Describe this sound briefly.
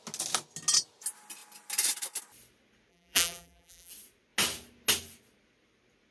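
Electric arc welding on a steel trike frame: a steady crackling hiss in several short runs.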